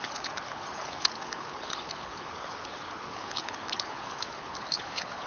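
Steady outdoor background rush of city noise, with light irregular clicks and ticks scattered through it, the sharpest about half a second in.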